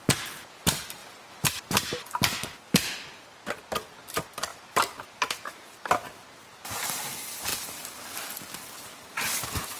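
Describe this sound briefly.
Dry dead branches snapping, with sticks and rocks knocked down while a stone fire pit is built and firewood gathered: many sharp cracks and knocks at irregular intervals, with a few stretches of scraping and rustling.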